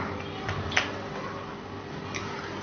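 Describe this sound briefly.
Metal spoon clicking and scraping against a grilled scallop shell as the meat is scooped out.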